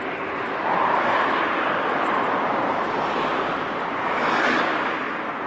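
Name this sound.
wind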